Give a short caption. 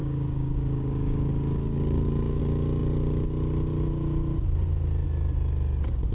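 2021 Moto Guzzi V7 850 Special's transverse V-twin, breathing through a Mistral short conical exhaust with dB killers in, under way on the road.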